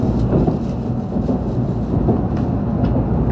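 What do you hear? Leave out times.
Running noise of an N700 series Shinkansen heard from inside the passenger car: a steady rumble of wheels on track.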